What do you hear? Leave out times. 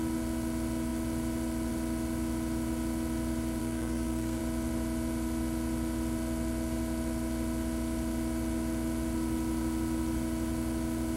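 Steady electrical hum and buzz, a few fixed tones held unchanging over a low drone, with no programme sound over it.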